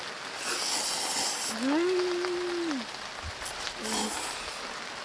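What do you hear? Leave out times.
Steady rain shower falling.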